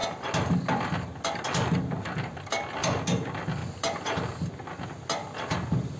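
Irregular metallic clanks and rattles from a diesel walk-behind tiller being rocked by hand to shake the last of the engine oil out of its open drain.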